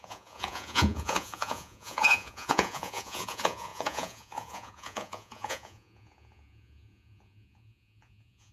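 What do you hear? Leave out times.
Cardboard box insert and paper packaging of a new action camera being handled and pulled apart by hand.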